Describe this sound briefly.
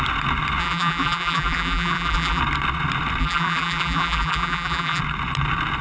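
Steady low rumble and hiss of a vehicle moving slowly along rain-soaked streets, with frequent sharp ticks of raindrops striking the camera.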